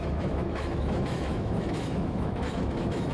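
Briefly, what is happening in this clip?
Diesel locomotives rolling past with engine rumble, their wheels clacking rapidly over rail joints and switch points.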